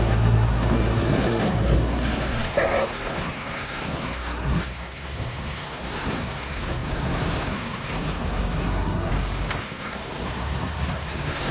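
Sport-fishing boat's engine running under a rush of wind and water, with a steady high whine over it that breaks off briefly twice.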